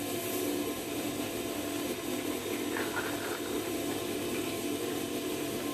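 Steady hum and churning of a meat stuffing machine as filling is forced through its stuffing tube into a spleen.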